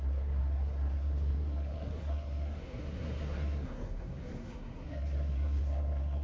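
City street traffic: a low engine rumble from passing vehicles that swells twice, with a voice speaking quietly underneath.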